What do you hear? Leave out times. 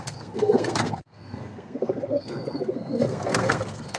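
Domestic pigeons cooing continuously in a loft, a low warbling murmur.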